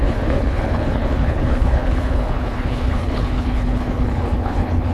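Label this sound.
drone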